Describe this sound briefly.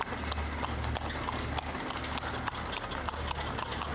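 Horse's hooves clip-clopping steadily, over a low steady rumble.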